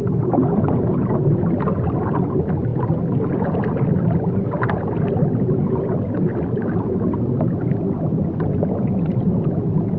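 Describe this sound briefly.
Aquarium water bubbling and gurgling: a steady low rumble with light pops scattered through it.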